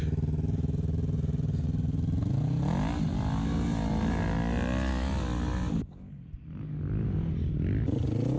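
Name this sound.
ATV engine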